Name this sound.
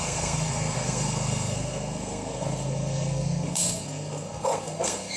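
vehicle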